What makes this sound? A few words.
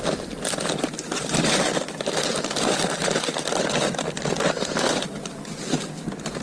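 plastic bag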